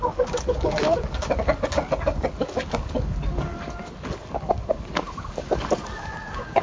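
Chickens clucking: many short calls one after another, with a couple of longer held notes around the middle, and scattered sharp clicks.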